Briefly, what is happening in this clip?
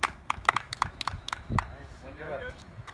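A small group of people clapping.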